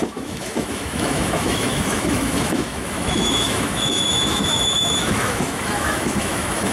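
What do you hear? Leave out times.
Indian Railways passenger train rolling into a station, heard from an open coach door: a steady clatter of wheels over rail joints and points, with the other train's coaches running past on the next track.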